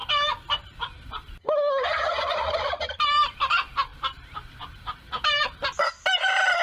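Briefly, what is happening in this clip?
Turkey gobbling and chicken clucking.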